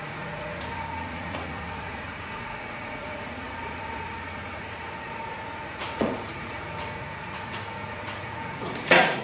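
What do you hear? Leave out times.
Platform lift running with a steady hum and a thin whine while the platform travels.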